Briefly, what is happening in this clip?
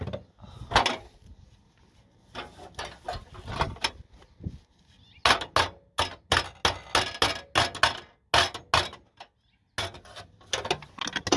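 Irregular clicking, knocking and rattling of hand work with tools and parts.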